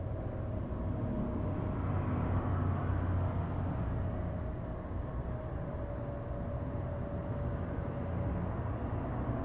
Crescent Heights, Calgary, AB, Canada - Really Deep Grate
There was a really deep grate that hummed a little so I tried jamming the recorder in but it didn't work. So I leaned it against the wall and tried my best to block the wind with a hat. Also, there were people arguing across the street so that was amusing as well
Zoom H4n Recorder
8 December